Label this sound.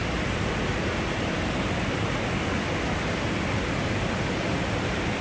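running water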